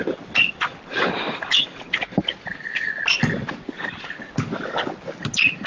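Quick footwork on a hard floor during a figure-eight footwork drill: irregular sharp foot taps, several a second, with short shoe squeaks.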